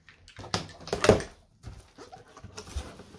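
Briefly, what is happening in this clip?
A cardboard shipping box being opened by hand: packing tape slit and torn, flaps pulled open, and cardboard scraping and rustling in irregular bursts.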